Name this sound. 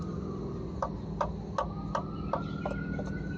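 metal parts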